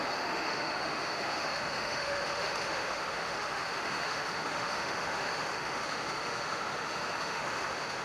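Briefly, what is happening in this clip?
GMC C7500 truck engine running steadily with its PTO engaged, driving the hydraulics while the Terex Hi-Ranger XT-55 aerial boom is operated.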